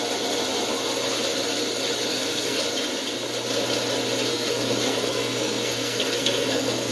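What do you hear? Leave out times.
Benchtop drill press motor running steadily at 500 RPM while a bit is fed down into a wooden board to bore holes.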